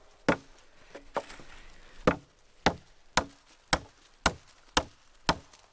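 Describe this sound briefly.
Wood being chopped.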